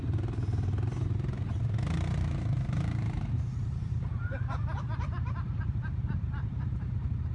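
ATV engine running under load as it climbs a loose dirt mound: a steady low drone, with a louder, rougher stretch about two to three and a half seconds in.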